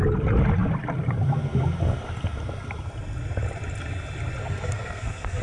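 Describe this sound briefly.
Diver's scuba regulator heard underwater.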